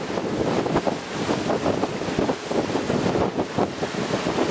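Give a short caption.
A motorboat under way at speed: wind buffeting the microphone and water rushing and splashing past the hull over the steady drone of the motor. Louder gusts of wind hit the microphone several times.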